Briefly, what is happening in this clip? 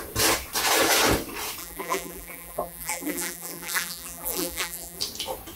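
Close-up eating sounds of a person chewing doner kebab meat and chips: faint wet smacking and clicking mouth noises.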